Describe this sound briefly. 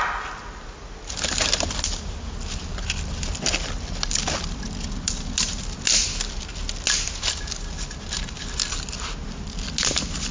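Wood being chopped with a hatchet.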